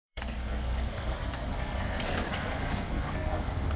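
Tracked excavator's diesel engine running steadily at a distance, a low rumble, with a few faint knocks about halfway through.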